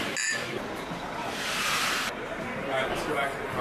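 Two glasses of beer clink together in a toast, a single short knock about half a second in. A hiss follows and cuts off abruptly a little past the middle, with faint voices afterwards.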